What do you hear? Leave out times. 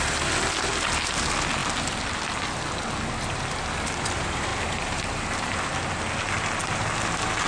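Mazda MX-5 Miata RF driving slowly in a tight full-lock circle: a steady low rumble of tyre noise on asphalt and its four-cylinder engine at low revs.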